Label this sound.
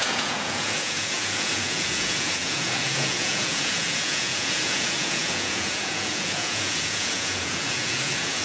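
barn ambience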